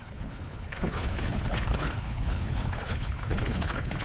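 Mountain bike rattling and crunching down a rough, slippery dirt trail, with wind buffeting the microphone; it gets louder about a second in.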